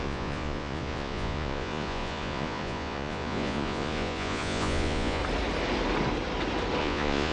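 Steady wind rushing over the microphone, with surf washing against the jetty rocks underneath.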